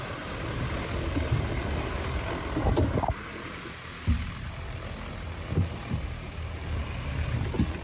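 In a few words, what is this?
drone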